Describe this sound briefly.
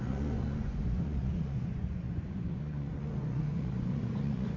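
Street traffic.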